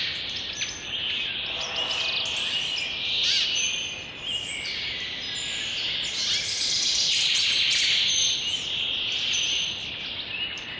Soundscapes > Nature
Forest atmosphere 003(localization Poland)
rural, atmosphere, ambient, soundscape, Poland, environmental, calm, nature, wild, birdsong, natural, background, European-forest, peaceful, outdoor, birds, ambience, forest, field-recording